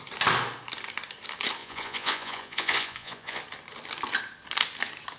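Foil packaging bag crinkling and crackling as hands pull it open and slide a small metal box out of it, with the loudest crackle about half a second in.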